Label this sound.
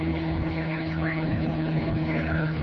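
vehicle engine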